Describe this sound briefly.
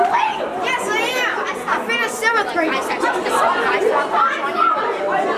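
A group of children chattering and talking over one another, many voices overlapping without a break.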